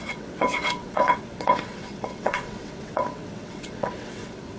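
Wooden spoon scraping thick caramel sauce out of a stainless steel pot, knocking against the pot in a string of irregular sharp taps, each followed by a brief metallic ring.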